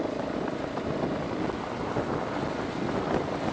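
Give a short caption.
A vehicle's engine running steadily as it is driven along a rough dirt track, mixed with the continuous rumble of tyres over dirt and stones.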